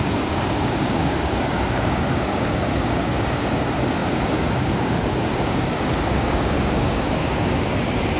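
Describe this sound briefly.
Steady rush of flowing water, an even hiss that holds without a break.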